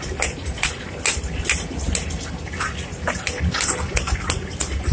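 A faint series of sharp, dry clicks, a little over two a second at first, then quicker and irregular.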